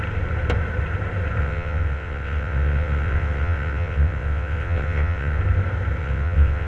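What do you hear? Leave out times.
A Jeep driving along a snowy trail toward the microphone, its engine and tyres mixed with wind rush.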